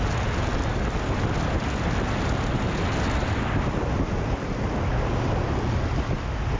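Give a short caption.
Heavy wind noise buffeting a motorcycle-mounted camera's microphone at road speed, with motorcycle engine and road noise beneath it.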